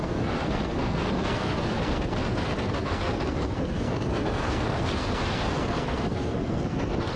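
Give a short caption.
Steady wind rush on the microphone of a rider on a moving motorcycle, with the 2021 Yamaha XSR900's engine and road noise underneath.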